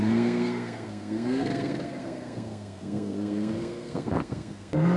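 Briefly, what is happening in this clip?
Off-road 4x4's engine revving up and down in about six separate bursts.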